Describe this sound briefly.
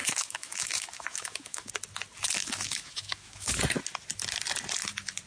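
Foil Pokémon booster pack wrapper being torn open and crinkled by hand.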